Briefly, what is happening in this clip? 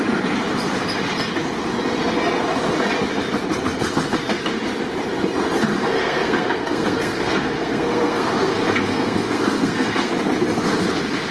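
Freight train of centerbeam flatcars loaded with lumber rolling steadily past close by, with frequent wheel clicks throughout.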